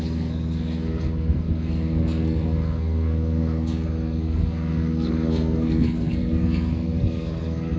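A steady, even engine drone from an unseen motor, with birds calling over it in short, falling chirps every second or so.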